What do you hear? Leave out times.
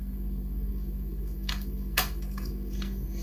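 Scattered light metallic clicks from a lever-lock pick working inside a five-lever mortice lock, probing the levers one by one for the binding ones. A steady low hum runs underneath.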